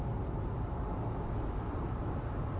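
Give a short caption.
Car on the move: a steady deep rumble of engine and road.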